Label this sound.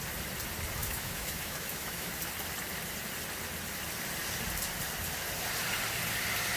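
rain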